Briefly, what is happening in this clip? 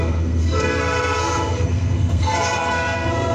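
Five-chime Nathan Airchime P5 horn on the Canadian National SD70M-2 diesel locomotive 8825 sounding a series of blasts for a grade crossing. There is a long blast, a shorter one.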